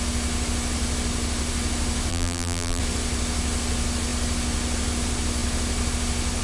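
Steady hiss with a low electrical hum and faint steady tones, unchanging throughout: the background noise of an old recording with no programme sound on it.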